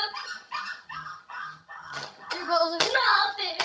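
A child's high-pitched wordless vocal sounds, short and broken, with a couple of sharp thumps about three seconds in and just before the end.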